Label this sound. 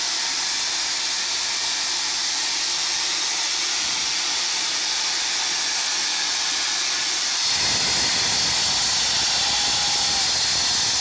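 steam locomotive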